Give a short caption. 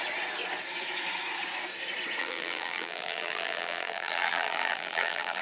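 CNC plasma cutter's torch cutting sheet metal: the plasma arc and its air jet give a loud, steady hiss.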